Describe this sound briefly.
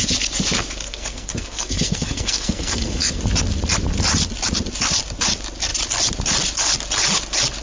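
Thick polybond bonding putty being worked by hand: a stick and putty knife scrape, squish and tap as it is mixed on cardboard.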